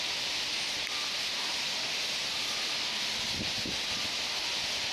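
Dense, steady hissing chatter of a large flock of white-cheeked starlings gathered at an urban roost.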